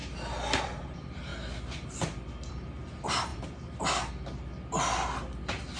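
A man breathing hard with the effort of a set of exercise reps: about six short, forceful exhales spaced irregularly, a second or so apart, over a low steady hum.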